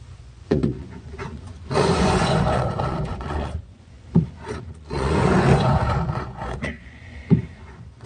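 Knife blade of a Cattaraugus 225 Quartermaster drawn across a sharpening stone: three long grinding strokes, with a sharp click between strokes as the blade is set back down.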